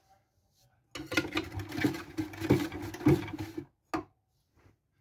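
Toy washing machine running: a small motor hums under a dense rattling from the drum. It starts suddenly about a second in and stops abruptly about three seconds later, and a single click follows.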